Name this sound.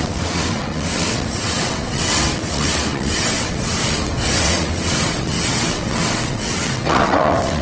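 wall scraping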